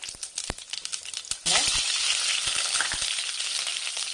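Mustard and cumin seeds frying in hot sesame oil in a kadai: scattered crackles at first, then about a second and a half in a sudden loud, steady sizzle full of tiny pops. This is the tempering stage, the seeds sputtering because the oil is hot enough.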